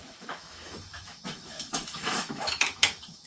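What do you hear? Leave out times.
Irregular knocks, clicks and light scrapes from handling and fitting a furnace's sheet-metal panels and plastic fittings, with a few sharper knocks among them.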